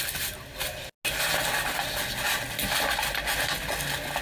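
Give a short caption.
Paper and tissue rustling and crinkling as gloved hands handle shredded paper filler and wrapping inside a cardboard box, with small taps and clicks.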